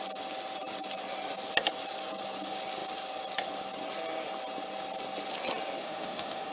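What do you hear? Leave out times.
Meat sizzling in a hot frying pan, with occasional sharp clicks of metal tongs against the pan.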